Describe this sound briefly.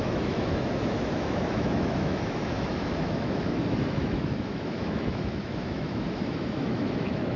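Steady rush of wind over a helmet-mounted camera's microphone, mixed with longboard wheels rolling on asphalt at high downhill speed.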